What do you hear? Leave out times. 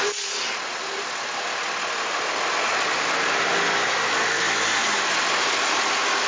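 Autocar ACX refuse truck with a Heil Durapack Python automated side loader: the engine runs steadily under load while the hydraulic arm dumps a wheeled recycling cart and sets it down, with a steady whine and a few knocks of the cart and arm.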